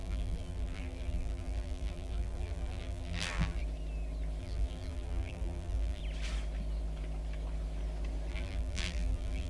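Steady low drone of an idling vehicle engine, with faint bird chirps over it and three short hissing bursts spread through.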